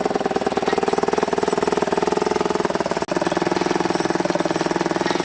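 Small engine running steadily with a fast, even pulse, driving the steel rollers of a sugarcane juice crusher as cane is fed through.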